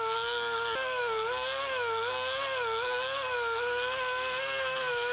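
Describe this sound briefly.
Die grinder spinning a tapered abrasive sanding roll on a long mandrel, grinding and smoothing the ports of an aluminum small-block Chevy cylinder head. It gives a steady high whine that wavers slightly in pitch.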